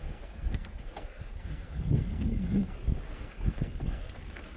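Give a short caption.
Mountain bike riding over a rough dirt trail: the tyres and frame rumble over bumps, with scattered knocks and rattles.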